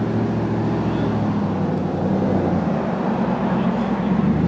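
A steady engine drone, a low hum that swells slightly near the end.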